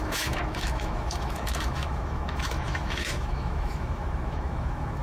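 Light rustling and small ticks of paper and card being handled by hand, with one sharper tap about three seconds in.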